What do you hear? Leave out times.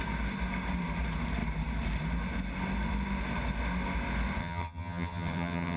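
Off-road racing buggy's Nissan VQ35 3.5-litre V6 running hard under race load, its pitch rising and falling with the throttle, over heavy wind and road noise heard from on board.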